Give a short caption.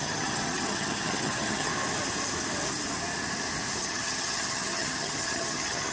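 Rescue helicopter running on the ground ahead of takeoff: a steady turbine whine over the even rush of the turning rotor.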